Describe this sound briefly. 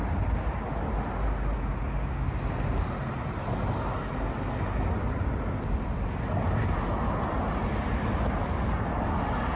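Road traffic noise from cars passing on a wide road.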